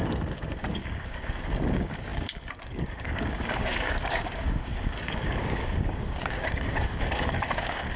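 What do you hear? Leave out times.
Mountain bike descending a gravel trail at speed: a steady rush of wind on the microphone mixed with tyre noise on loose gravel and bike rattle.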